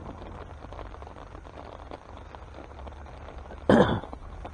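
A hooked carp splashing once at the water's surface: a short, loud splash about three and a half seconds in, over a steady low background rumble.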